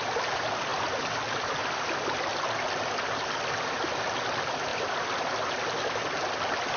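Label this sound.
stream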